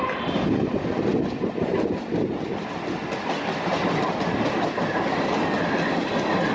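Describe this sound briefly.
Electric multiple unit (EMU) suburban train passing close by, a continuous rumble and clatter of its wheels over the rail joints.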